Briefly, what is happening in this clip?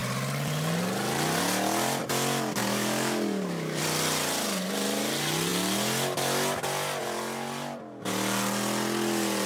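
Lexus 1UZ-FE 4.0-litre V8 in a rear-wheel-drive Mitsubishi Pajero, revved hard again and again while the vehicle spins donuts on dirt, its pitch climbing and falling with each burst.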